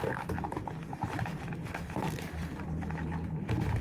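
Stiff paper gift bag being handled and opened, rustling, with a few sharp knocks and taps as the boxes inside are moved.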